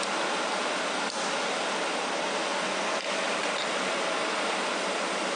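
Steady hiss of rushing air, like a fan running, with a few faint light clicks.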